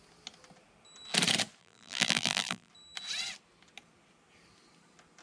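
Three short scraping, grinding bursts starting about a second in, the last with a slight squeak: a glass feeder jar being twisted and lifted off the top of a beehive nuc box.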